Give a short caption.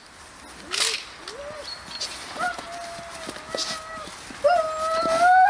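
Dobermann puppy tugging on a rag toy and giving several high-pitched, drawn-out calls.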